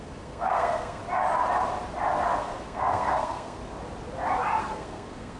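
An animal calling six times in an uneven series, each call short and harsh.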